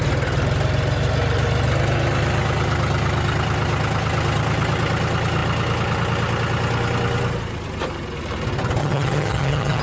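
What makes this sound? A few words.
tractor engine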